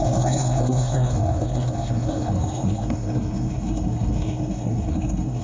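Sonalika 750 III RX tractor engine running steadily, driving a Dasmesh straw reaper, under the rushing of the reaper's blower sending chopped straw into the trolley. The sound gets gradually quieter.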